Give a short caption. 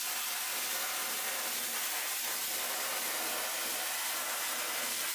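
Small plasma cutter cutting thin cold-rolled black sheet steel.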